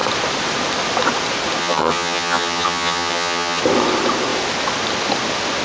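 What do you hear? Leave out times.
Underwater ambience through a camera housing: a steady hiss with a few scattered crunches and clicks.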